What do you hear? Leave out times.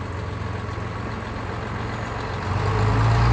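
Diesel railcar's engine running at low speed.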